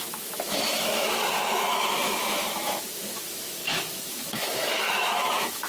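A sharp Stanley knife blade drawn through leather along a metal ruler: a long scraping cut of about two seconds, two short clicks, then a second, shorter scraping stroke.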